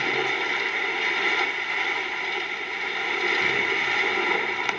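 Steady rushing storm noise from tornado footage playing through laptop speakers, with a small click near the end.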